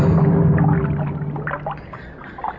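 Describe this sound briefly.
Horror film soundtrack.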